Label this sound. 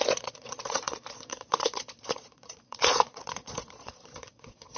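card pack wrapper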